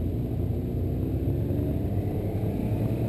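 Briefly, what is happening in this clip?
Motorcycle engine running at road speed, a loud steady rumble.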